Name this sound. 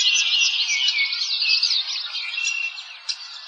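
chirping chorus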